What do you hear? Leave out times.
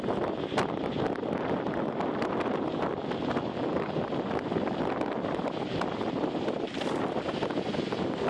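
Wind rushing over the microphone of a camera on a moving bicycle, a steady noise with scattered light clicks.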